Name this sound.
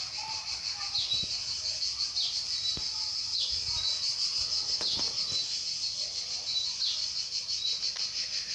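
flowing water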